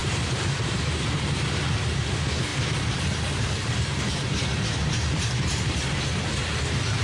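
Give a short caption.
Loaded coal train's open-top coal cars rolling past: a steady, loud rumble of steel wheels on rail.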